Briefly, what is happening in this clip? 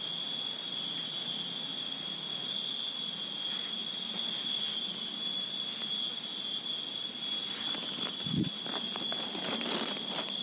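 Steady, high-pitched chirring of crickets and other insects in tropical forest.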